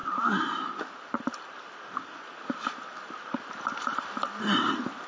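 Scattered light knocks and clicks of wet gear being handled and set down on wooden boards, over a faint trickle of water.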